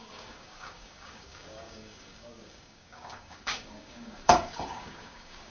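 Coffee poured from a carafe into a ceramic mug, then a few sharp clinks against the mugs, the loudest about four and a half seconds in.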